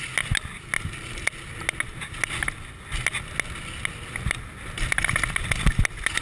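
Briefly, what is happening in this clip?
Mountain bike riding down a dirt trail: a steady rolling noise from the tyres.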